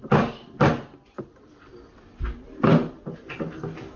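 A series of sharp knocks: two loud ones in the first second, a louder one about three seconds in, and a few lighter taps between.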